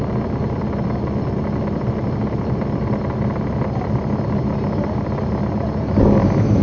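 Caterpillar C13 ACERT diesel engine of a NABI 416.15 transit bus running steadily, heard from on board. Near the end a louder rush of noise lasts about a second and cuts off suddenly.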